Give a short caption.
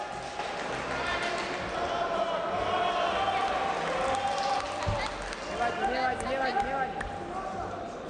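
Indistinct voices calling out across a large, echoing sports hall.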